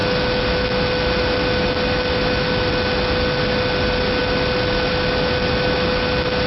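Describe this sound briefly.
Steady electrical hum: a single mid-pitched tone with fainter higher overtones, over constant hiss.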